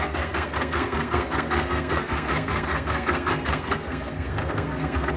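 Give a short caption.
Cast-metal meat grinder, driven by a belt-wheel flywheel, running steadily as it grinds a bar of soap into powder, with a fast rattling clatter.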